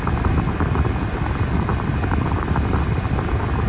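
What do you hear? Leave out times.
Pickup truck's air-conditioning blower pushing air out of the dash vent, over the 350 V8 idling: a steady rush of air on a low engine rumble. The air conditioning is working, the vent air cooling down with the truck standing still.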